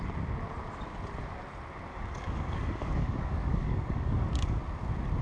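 Wind buffeting the microphone of a camera riding on a moving bicycle, mixed with the rumble of the ride over the street surface and nearby traffic. A single sharp click comes about four and a half seconds in.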